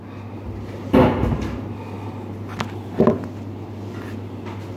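Bumps and knocks from a phone being handled and set in place up close: a louder bump about a second in and a quick double knock a little after three seconds, over a low steady hum.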